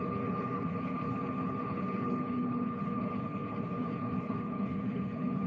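Airliner cabin noise: a steady jet-engine drone with a thin constant hum over it, cutting in suddenly. It is heard through a television's speaker.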